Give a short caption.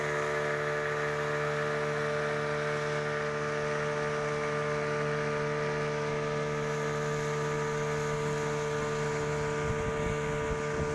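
A small river boat's outboard motor running steadily at cruising speed, its hum holding one even pitch, over the hiss of water and air passing the hull.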